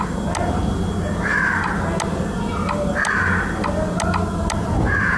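Computer mouse clicking several times at irregular intervals while a dimension is placed, with a bird calling in the background about every two seconds.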